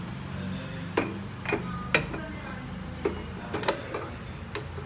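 Desktop hole-punch machine's lever handle and punch mechanism clicking and clacking as it is worked by hand: about eight sharp, irregular metallic clicks, the loudest about two seconds in, over a low steady hum.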